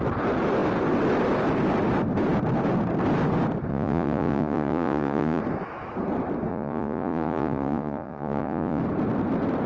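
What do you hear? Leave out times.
Wind buffeting the camera microphone on a moving e-scooter, with road and traffic noise underneath.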